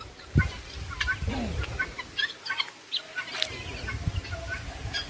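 A flock of helmeted guineafowl calling, many short high calls overlapping in a scattered chatter.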